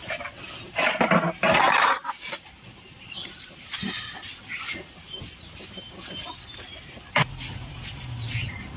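A large kitchen knife scraping and knocking against an eel on a wooden chopping block, with two harsh scraping bursts about half a second in and a single sharp metallic click near the end.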